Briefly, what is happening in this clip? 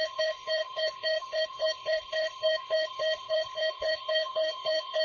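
Midland WR-100 weather radio sounding its alert.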